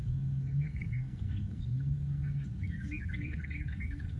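Baby macaque gives one short rising-and-falling coo call soon after the start, the last of a string of such calls as it calls for its lost playmate. After it comes a scatter of faint, quick, high bird-like chirps, over a low hum that comes and goes.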